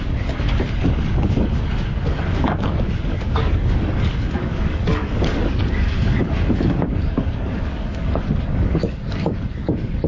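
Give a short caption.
Fishing boat's engine running steadily under a loud low rumble, with scattered knocks and clatter as the net is hauled aboard by the boom.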